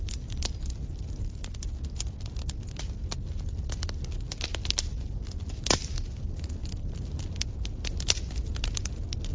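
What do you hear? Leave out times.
Wood fire crackling in a fireplace: frequent irregular pops and snaps over a steady low rumble.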